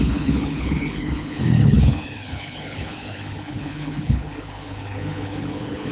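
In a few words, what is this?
washing machine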